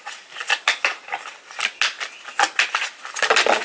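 A deck of tarot cards being shuffled by hand: a run of soft card flicks and slaps, about four a second, coming closer together near the end.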